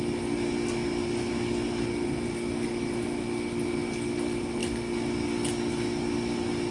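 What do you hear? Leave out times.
A steady low hum with faint, scattered clicks of a small dog chewing a snack.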